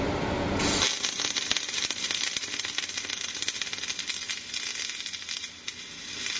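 Flux-core arc welding: the arc strikes about half a second in and then crackles steadily as the wire feeds, with a low hum before it starts.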